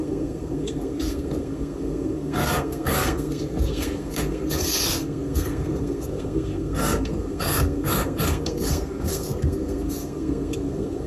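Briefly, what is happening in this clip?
Irregular short scrapes and ticks of a steel awl point and thin laser-cut veg-tan leather pieces against a plastic cutting mat, as the cut-out bits are pushed and picked out of the leather.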